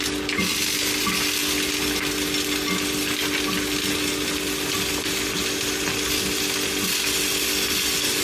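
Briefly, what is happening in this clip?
Eggs frying in a hot pan on a gas stove, a steady sizzle with scattered light clicks and knocks of handling.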